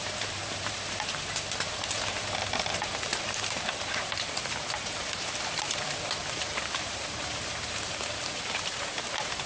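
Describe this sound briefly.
Light rain falling in woodland: a soft steady hiss with scattered, irregular sharp ticks of drops landing.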